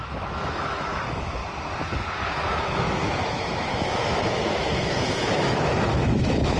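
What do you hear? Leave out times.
Airbus A330-300's Rolls-Royce Trent 700 jet engines at approach power as the airliner flies past on final approach and flare.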